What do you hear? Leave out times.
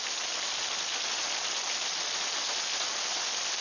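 Heavy rain pouring down in a thunderstorm downpour, a steady even hiss.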